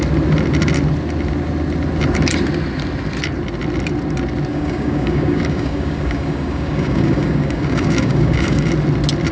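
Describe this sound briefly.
Engine and road noise of a moving car heard from inside its cabin.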